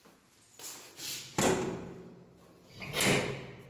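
Black steel door's sliding tower bolts being drawn back and the metal door opened, with metallic knocks and clatters: a sharp bang about one and a half seconds in and a second, longer clatter about three seconds in.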